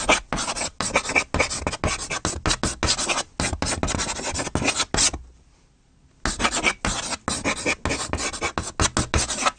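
Pen scratching on paper in quick, irregular writing strokes, pausing for about a second midway.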